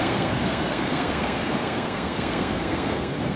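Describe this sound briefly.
Ocean surf breaking and washing up a sandy beach.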